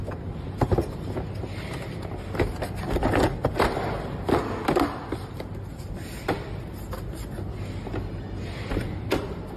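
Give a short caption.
Plastic clicks, taps and knocks from a projector's plastic casing and parts being handled and fitted together.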